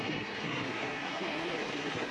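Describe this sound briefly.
Airliner engines running steadily, a continuous hum with several held tones over a broad rush.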